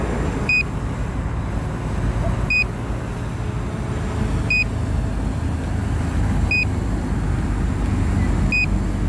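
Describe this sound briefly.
A small drone's motors and propellers running steadily, heard through its own onboard camera.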